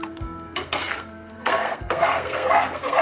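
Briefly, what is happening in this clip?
A steel ladle stirring and scraping thick rice-and-lentil mash in an aluminium pressure cooker pot.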